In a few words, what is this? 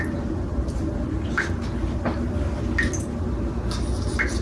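paint drip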